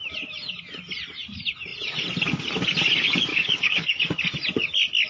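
A pen of young chicks peeping in rapid, high, falling chirps that grow louder and more frantic about two seconds in, as a hand reaches in and grabs at them. Low scuffling and knocks from the birds and the handling run underneath.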